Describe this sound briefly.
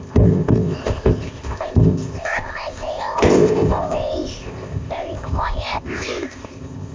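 Pony's hooves on a wooden horse-lorry ramp as she is led in: a run of heavy thuds during loading.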